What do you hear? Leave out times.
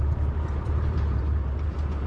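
A boat engine runs steadily with a low, even hum.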